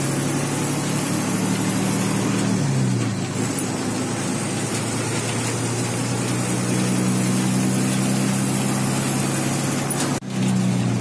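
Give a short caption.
Diesel engine of an MSRTC bus heard from inside the cabin while driving.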